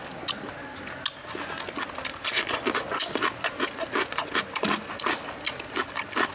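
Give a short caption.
Close-up mukbang eating sounds as grilled octopus is chewed: many sharp wet mouth clicks and smacks.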